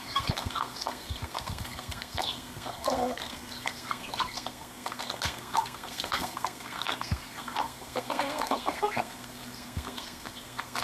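Several hens pecking brood out of a frame of beeswax comb: many quick taps and clicks of beaks on the wax and wooden frame, with short soft clucks among them.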